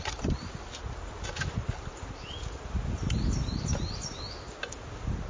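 A metal spade scraping and working loose forest soil, with thuds and rustles of earth and leaf litter and a few sharp clicks. Short high chirps from small birds come through in the middle.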